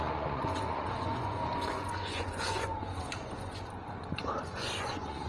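Close-miked eating: fingers mixing rice on a steel plate and chewing, with a few short clicks. A faint steady whine runs underneath, drifting slightly in pitch.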